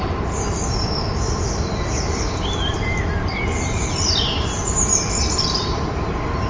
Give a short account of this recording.
Early morning city noise. Bird songs and distant tramway. Bruit de fond citadin au petit matin. Chants d’oiseaux et tramway lointain.